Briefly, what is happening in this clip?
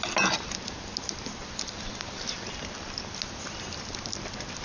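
A steak knife and fork on a plate, scraping and clinking now and then as the cooked steak is cut. There are short runs of scraping and a few sharp clicks.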